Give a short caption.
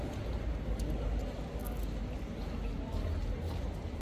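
Indistinct voices of people talking in the background over a steady low rumble.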